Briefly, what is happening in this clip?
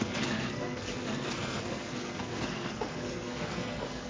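Automatic carton box stitching machine running.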